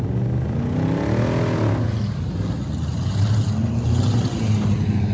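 Motor vehicle engines running, one revving up and easing back down about half a second in, then steady engine noise.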